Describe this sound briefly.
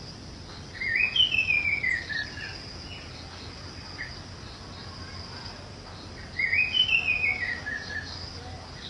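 Orange-headed thrush singing.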